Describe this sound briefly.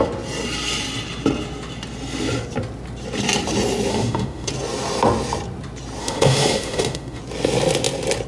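Thick corn batter poured and scraped out of a plastic bowl into an aluminium tube pan: a soft scraping noise broken by several sharp knocks of the utensil and bowl against the pan.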